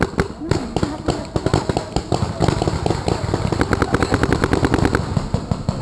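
Paintball markers firing in rapid strings of shots. The fastest string, about ten shots a second, comes around three to five seconds in, and the firing thins out near the end.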